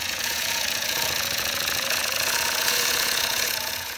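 Gammill Elevate computer-guided longarm quilting machine stitching an edge-to-edge pattern on its own, a steady rapid needle clatter with the hum of the machine head. It drops in level a little before the end.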